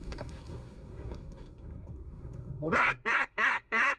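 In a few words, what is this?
duck call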